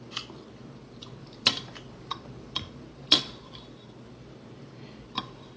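Metal spoon clinking against a soup bowl: about seven short, sharp clinks at uneven spacing, roughly a second apart, the loudest about one and three seconds in.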